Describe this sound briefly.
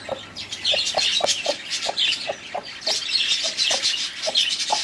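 A broody hen clucking.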